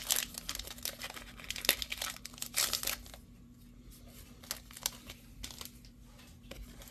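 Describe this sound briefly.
Foil wrapper of a Pokémon card booster pack being torn open and crinkled in the hands.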